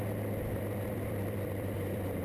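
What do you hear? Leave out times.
Stock exhaust of a 2007 Mini Cooper R56's 1.6-litre four-cylinder, heard right at the tailpipe.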